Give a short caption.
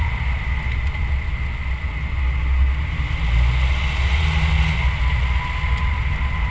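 Rumbling wind and road noise from a moving vehicle, picked up by a low-mounted camera microphone while driving, with a thin steady high whine.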